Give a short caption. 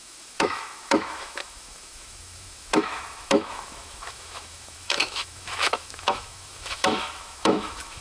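Wooden mallet striking a wood chisel cut into a log.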